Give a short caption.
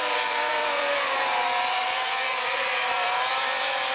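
Snowmobile engines running at high revs as the sleds skim across open water, their pitch rising and falling as the riders work the throttle and several engines overlap.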